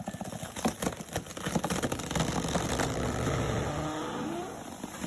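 Chainsaw engine running and revving, its pitch rising about four seconds in, with a few sharp knocks in the first second or so.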